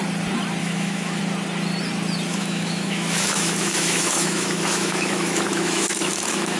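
Plastic grafting strip crackling and rustling in irregular short clicks as it is wound and pulled tight around a plum graft union, starting about halfway through, over a steady low hum.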